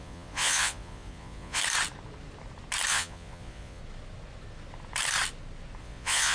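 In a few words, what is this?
camera shutter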